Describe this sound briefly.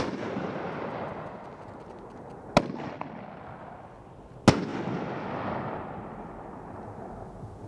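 Red Rhino 'Stacked' consumer fireworks cake firing.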